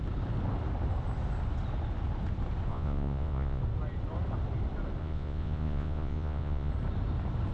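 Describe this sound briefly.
A vehicle driving along a gravel forest road: steady engine and tyre rumble, with wind buffeting the microphone.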